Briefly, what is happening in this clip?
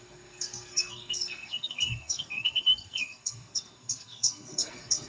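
Small birds chirping in quick, short calls from a bird video playing through computer speakers.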